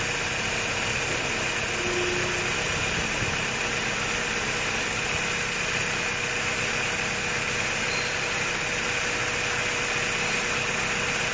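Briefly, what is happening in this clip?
BMW N42 four-cylinder petrol engine in a 2002 E46 318i idling steadily, heard from above the open engine bay. It holds an even note with no revving.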